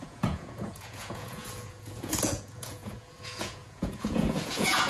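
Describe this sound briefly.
Cardboard gift box being handled and opened.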